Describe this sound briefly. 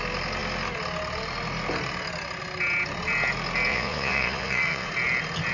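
JCB 3DX backhoe loader's diesel engine running.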